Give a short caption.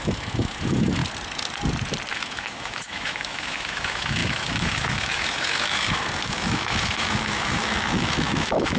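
Electric bicycle riding along a dirt and gravel path, its tyres rolling.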